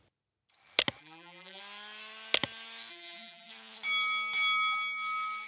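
Handheld rotary tool with a rubber abrasive point: its motor spins up to a steady whine, broken by two sharp clicks. From about three and a half seconds in it grows louder and adds a higher-pitched squeal as the bit grinds the rust off the steel knife liner.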